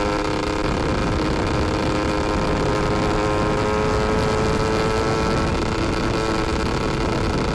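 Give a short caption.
Yamaha F1ZR's two-stroke single-cylinder engine running under way at cruising speed, its pitch climbing slowly as the bike gathers speed.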